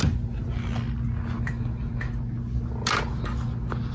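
Tennis racket handled on a clear acrylic balance board: two sharp knocks at the start and another about three seconds in, over a steady low hum.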